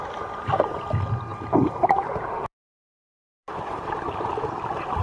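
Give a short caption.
Muffled churning and gurgling of pool water heard underwater as a swimmer strokes past.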